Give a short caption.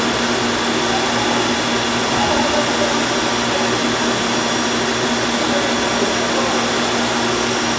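CNC gun drill machine running: a steady mechanical whir and hiss with several steady tones over it, holding an even level throughout.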